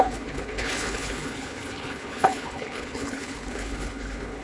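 Spinach and chicken being stirred with a wooden spoon in a clay cooking pot over a gas flame, with a soft sizzle. Two sharp knocks of the spoon against the clay pot, about two seconds apart, the first just after the start.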